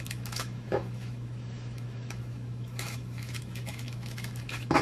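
Clear plastic sleeves and paper sticker sheets crinkling and rustling as they are handled, with a steady low hum underneath. There are two short knocks, about a second in and a louder one near the end.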